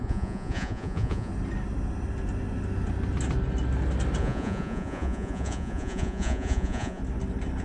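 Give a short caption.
Tata Hitachi crawler excavator's diesel engine running steadily under load, with scattered knocks and clatter of broken concrete and stone as the bucket works the rubble of an old culvert.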